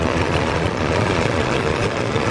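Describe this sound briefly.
Several vintage farm tractor engines running at low speed as the tractors drive slowly past one after another.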